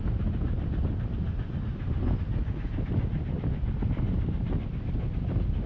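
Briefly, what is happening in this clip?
Passenger train coach rolling along the track at speed: a steady rumble of wheels on rail with clicks and knocks from rail joints now and then, heard from outside the car window with wind on the microphone.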